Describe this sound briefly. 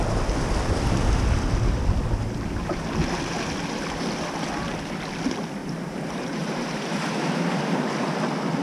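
Surf washing against jetty rocks.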